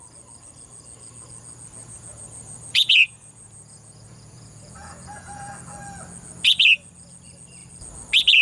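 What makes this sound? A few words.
bulbul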